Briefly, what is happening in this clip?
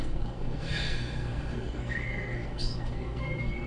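Steady low hum.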